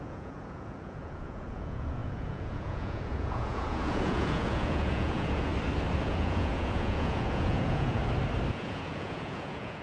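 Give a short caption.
Train passing by.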